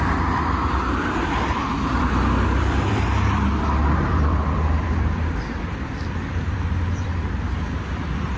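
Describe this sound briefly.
Road traffic.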